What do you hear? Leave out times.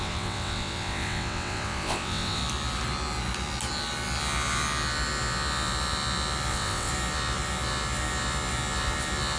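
Electric hair clippers buzzing steadily as they cut a fade with a half guard, the tone shifting a couple of times as the blade moves through the hair.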